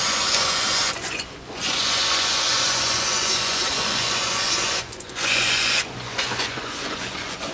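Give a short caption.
Aerosol carburetor cleaner spraying onto a rear differential housing in three hissing bursts.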